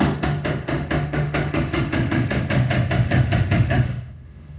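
Rapid, even hammer taps on the Toyota Tundra's dented sheet-metal side panel, about seven a second, stopping about four seconds in: panel-beating to work the dent out.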